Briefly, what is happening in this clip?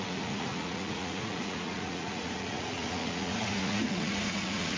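Ultra tabletop wet grinder running steadily, its steel drum turning against the rollers as it grinds soaked rice and urad dal into smooth batter: a constant motor hum with a strong low tone.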